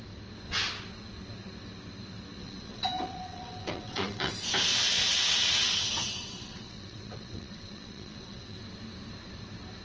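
Cab of an NS SGM Sprinter train under the steady running noise of the train: a click and a short held tone about two and a half seconds in, a few sharp clicks, then a loud hiss of compressed air lasting about a second and a half.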